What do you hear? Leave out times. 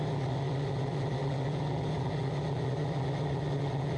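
Waste oil burner running steadily, its blower and flame giving a continuous rushing noise over a low, even hum.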